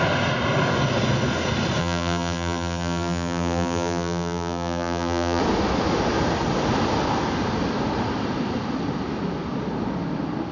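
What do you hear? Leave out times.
Jet airliner landing, passing low overhead.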